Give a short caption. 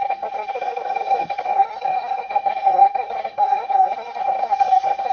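RTTY radioteletype signal from an Icom IC-718 shortwave receiver in sideband: steady tones a little under 1 kHz and near 500 Hz, keyed in a fast, even chatter. It is a 66 words-per-minute teleprinter transmission of a marine weather bulletin.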